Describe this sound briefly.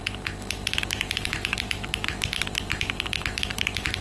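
Typing on a Dots87 mechanical keyboard with Y1 switches, GMK Oblivion keycaps and a polycarbonate plate: a fast, steady stream of keystrokes.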